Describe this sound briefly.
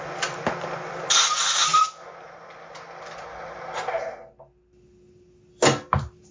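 Metal lathe running during a cutoff cut on a steel Morse taper workpiece.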